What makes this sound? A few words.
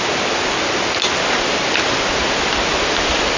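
background noise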